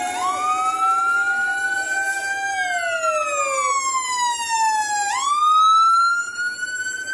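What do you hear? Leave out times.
Fire truck sirens wailing, each wail rising quickly and falling slowly, with the wails overlapping one another.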